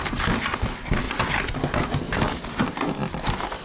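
A hard plastic laptop case shell being slid out of its cardboard box, with irregular scraping, rustling and knocking of plastic against cardboard.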